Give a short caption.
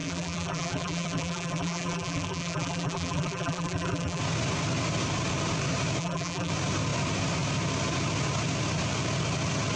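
An engine running at a steady idle, a low, even drone that does not change in level or pitch.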